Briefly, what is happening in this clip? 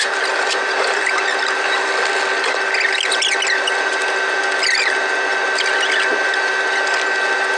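Kitchen working noise: a steady hum from kitchen equipment under scattered clicks, knocks and small squeaks from plastic containers and utensils being handled.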